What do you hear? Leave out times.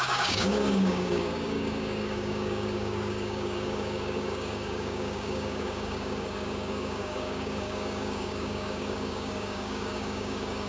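2014 Honda Odyssey's 3.5-litre V6 started at the exhaust.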